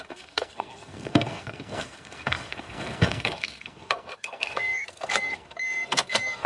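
Handling and rustling sounds of someone settling into a car's driver's seat, with clicks and keys jangling at the ignition. About four seconds in, the car's warning chime beeps four times, about two beeps a second.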